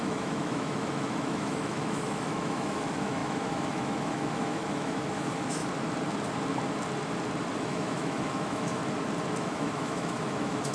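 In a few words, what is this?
computer fan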